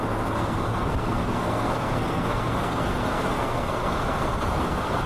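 A car driving off at speed: steady engine hum with road and wind noise, heard from inside the cabin.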